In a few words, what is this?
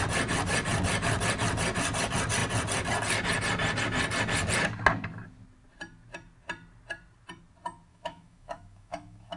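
knife sharpener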